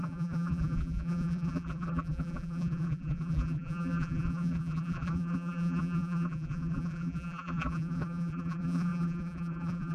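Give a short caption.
Mountain bike riding along a dirt forest trail, picked up by a rider-mounted action camera: a steady rumble of tyres and frame vibration with wind, broken by a few brief knocks from bumps.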